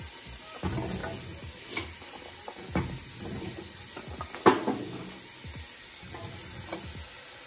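Raw butternut squash cubes tipped from a bowl into a stainless steel pot of hot oil and curry powder: a steady sizzle with several knocks as the cubes and bowl hit the pot, the loudest about four and a half seconds in.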